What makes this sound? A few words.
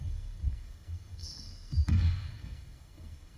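basketball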